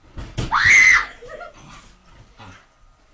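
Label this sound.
dog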